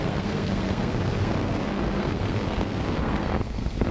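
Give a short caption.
Quadcopter drone's motors and propellers running with a steady hum and whine.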